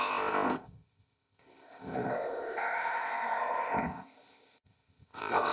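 A water buffalo's loud call ends about half a second in. Then a cow moos for about two seconds, its pitch stepping up partway through. Near the end the buffalo calls again.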